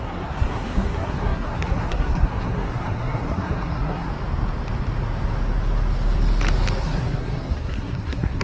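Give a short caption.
Street noise heard from a moving bicycle.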